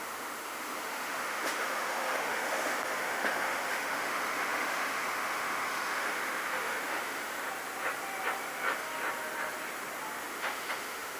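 Steady mechanical noise from nearby construction work on a lift, with a few light clicks in the last few seconds.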